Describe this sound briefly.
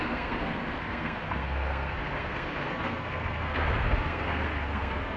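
Muddy floodwater of a rain-swollen stream rushing fast along a roadside ditch, a steady churning water noise.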